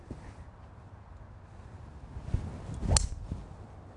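Golf tee shot with a three wood. A short swish of the swing, then one sharp click as the clubface strikes the ball about three seconds in.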